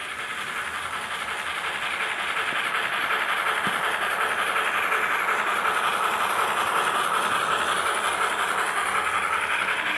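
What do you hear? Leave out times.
HO scale model passenger train running past on its layout track.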